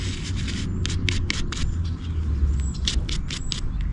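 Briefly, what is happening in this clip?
Hands rubbing and turning a small dug-up metal relic, giving many quick irregular clicks and light scrapes over a low rumble.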